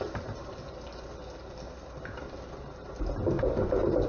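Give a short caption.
Fork stirring thin beer batter and working perch fillets through it in a plastic bowl: three bursts of wet squelching and clicking of the fork against the bowl.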